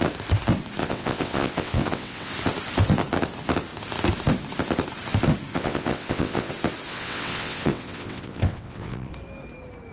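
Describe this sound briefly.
Fireworks display: a dense barrage of rapid bangs and pops.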